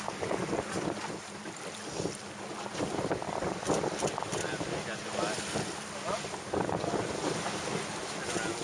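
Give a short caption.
Wind buffeting the microphone on a small boat at sea, with water splashing and slapping irregularly and a low steady hum underneath.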